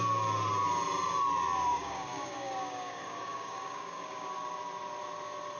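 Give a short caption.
Singer 221 Featherweight sewing machine motor running and driving the handwheel through its new belt, a steady whirring hum.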